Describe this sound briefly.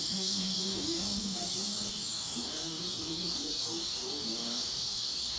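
A steady, high-pitched drone of cicadas.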